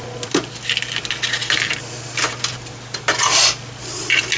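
Light clicks, taps and short scrapes of small pieces of quadcopter-arm plastic being cut with a hot knife and picked at by hand on cardboard, with the sharpest click about half a second in. A faint steady low hum runs underneath.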